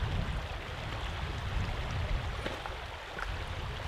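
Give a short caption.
River water rushing over shallow, stony riffles: a steady rush with a fluctuating low rumble underneath.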